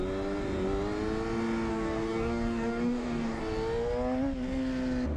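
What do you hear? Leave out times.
Sport bike engine held on the throttle in long pulls.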